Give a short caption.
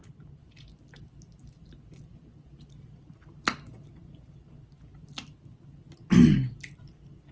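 Close-up mouth sounds of someone eating crab legs.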